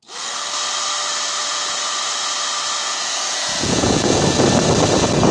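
A 4-inch Attwood 12-volt in-line bilge blower switching on a quarter second in, spinning up within half a second and then running at full speed with a steady whir and hum. About four seconds in, a low rumble joins as its airflow buffets the microphone.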